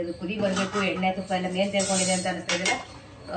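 A slotted metal ladle clinking against an aluminium cooking pot as it is put in to stir, with one sharp clink about two and a half seconds in.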